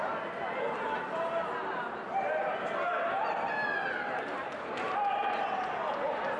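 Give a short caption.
Crowd of spectators in a large hall, many voices talking and calling out over one another at a steady level, with a few louder shouts standing out.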